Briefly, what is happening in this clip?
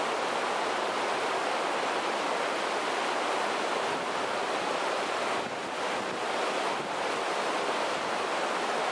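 River water pouring steadily over a low rock ledge into a churning pool: the continuous rush and splash of a small waterfall.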